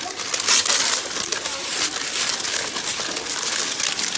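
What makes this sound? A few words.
wrapping paper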